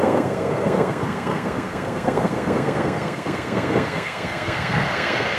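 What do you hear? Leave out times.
Twin jet engines of an American Airlines Airbus A320-family airliner landing, with a rising engine noise as it nears.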